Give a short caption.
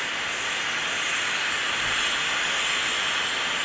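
Steam locomotive venting steam.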